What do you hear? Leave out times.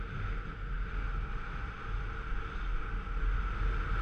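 Honda VTZ 250's V-twin engine running as the motorcycle rides along, with wind rushing over the microphone.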